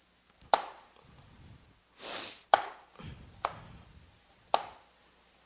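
Chef's knife slicing carrots thinly on a plastic cutting board: four faint, sharp knocks of the blade hitting the board, spaced unevenly about one to two seconds apart. A short hiss comes about two seconds in.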